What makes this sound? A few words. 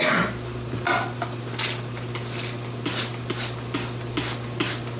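spray bottle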